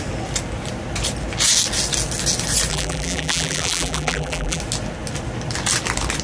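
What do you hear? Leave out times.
Foil booster-pack wrapper crinkling and tearing as a trading-card pack is opened, with the cards and the cardboard kit box rustling and clicking.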